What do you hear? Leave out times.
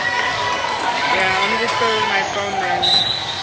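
Busy gymnasium ambience: echoing chatter from players and spectators, with balls thudding on the hardwood floor now and then and short high sneaker squeaks on the court.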